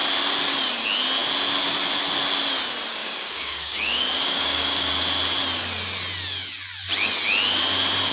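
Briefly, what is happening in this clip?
Electric drill motor whining as a hand-held wooden block is pushed onto its spinning bit to bore a round hole.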